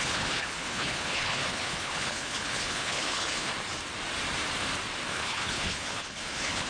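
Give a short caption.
Steady outdoor rushing noise with no distinct events, strongest in the upper range, with small dips in loudness.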